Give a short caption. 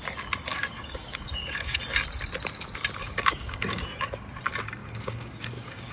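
A dog crunching dry kibble out of a stainless steel bowl, with frequent sharp clicks of food and teeth against the metal.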